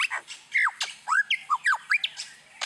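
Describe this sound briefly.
Superb lyrebird mimicking a run of sounds. First come bursts of rapid clicks.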